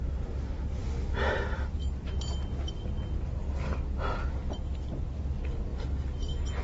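A man's soft breaths and sniffs, a few of them spaced a second or two apart, as he holds back tears, over a low steady hum.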